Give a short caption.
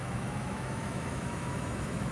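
EF65 electric locomotive's cooling blowers spinning up.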